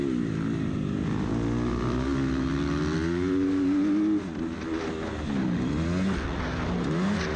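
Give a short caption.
Motocross bike engine revving hard and easing off again and again as the rider accelerates, shifts and backs off around a dirt track.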